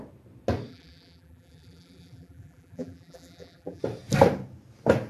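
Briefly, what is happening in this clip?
Hands handling cardboard and plastic packaging.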